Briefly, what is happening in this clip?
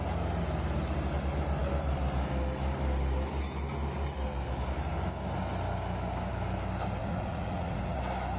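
Diesel engines of a Mahindra Arjun 605 and a New Holland tractor running hard under load as they pull a heavily loaded sugarcane trolley together.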